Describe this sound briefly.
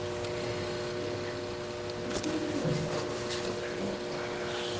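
A steady, faint electrical hum.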